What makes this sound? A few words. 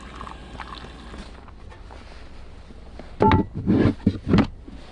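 pouring water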